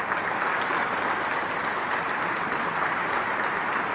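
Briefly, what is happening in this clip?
A seated audience applauding steadily.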